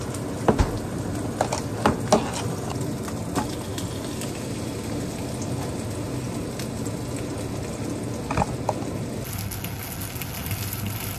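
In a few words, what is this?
frying pan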